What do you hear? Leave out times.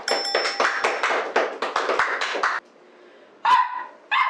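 A man imitating a dog with his mouth.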